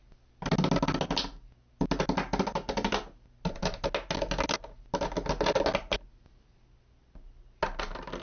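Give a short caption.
Small magnetic balls clicking and snapping together as sheets of them are laid onto a block and pressed into place by hand: rapid, irregular clicks in clusters, with a few brief pauses.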